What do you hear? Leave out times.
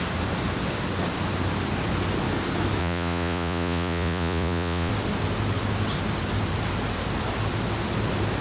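Outdoor forest ambience.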